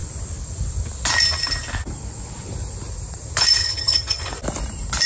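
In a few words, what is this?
impacts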